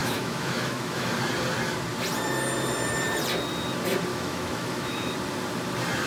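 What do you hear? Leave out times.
Brother direct-to-garment printer's print head carriage shuttling back and forth across the garment while printing: a steady mechanical run with an evenly repeating tick from each pass.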